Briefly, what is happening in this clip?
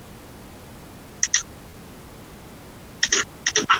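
Computer mouse clicking against near silence.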